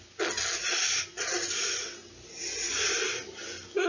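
Stifled laughter: a few sharp, hissing bursts of breath through the nose, with a muffled hum, from a boy holding liquid in his mouth with his lips shut to keep from laughing.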